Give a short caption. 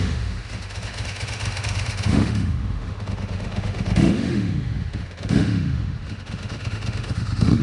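Ducati 996's 90-degree V-twin engine breathing through a Sil-Motor aftermarket exhaust.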